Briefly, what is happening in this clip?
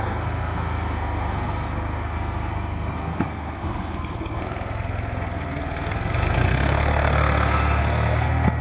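Al-Ghazi tractor's diesel engine running under load as it tries to pull a trolley heavily loaded with sugarcane that is stuck in mud.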